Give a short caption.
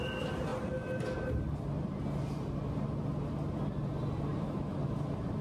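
Metro train standing at the platform with a steady hum from its onboard equipment.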